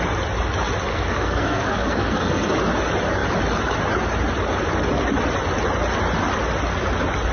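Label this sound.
sea waves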